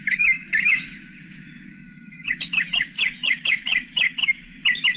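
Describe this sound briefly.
A bird chirping and squawking.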